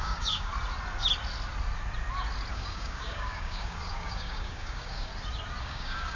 Tempelhofer Feld, Berlin, Deutschland - sanctuary, ambience
the little sanctuary with its now dense vegetation was an access point for fuel tanks before, signs still remind that smoking is not allowed with a range of 15m. ambience with sounds from the nearby swimming bath.
(Sony PCM D50, DPA4060)